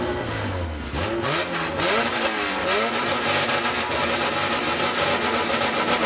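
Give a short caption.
Drag-racing cars running at full throttle, their engines repeatedly climbing in pitch and dropping back at gear changes.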